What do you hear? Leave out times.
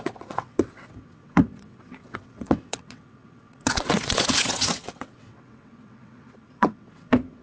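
iPhones and their cardboard boxes being handled on a table: a scattered run of sharp clicks and taps as phones and box parts are picked up and set down.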